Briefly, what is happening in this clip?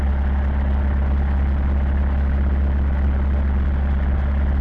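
Zetor 7011 tractor's four-cylinder diesel engine running at a steady speed under way, a constant low drone heard from inside the cab.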